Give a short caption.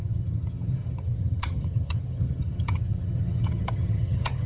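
Scattered light clicks and taps of metal hardware being handled by gloved hands at a motorcycle's lower engine, bolts and fittings knocking together. Under them, a low hum swells and fades several times.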